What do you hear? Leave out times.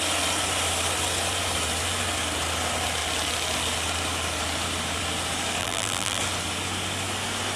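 Diesel engines of old Mitsubishi Fuso trucks. First a loaded truck drives past with a steady low engine hum.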